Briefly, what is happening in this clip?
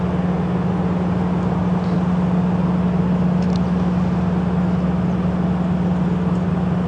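A steady, low mechanical hum with one constant low tone, like a running engine or motor, and a few faint, short high-pitched chirps.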